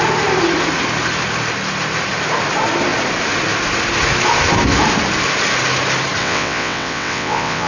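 Moderate rain falling steadily, with a short low thump about halfway through.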